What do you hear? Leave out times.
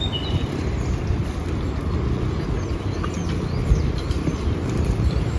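Domestic cat purring close to the microphone as it is stroked, a steady low rumble.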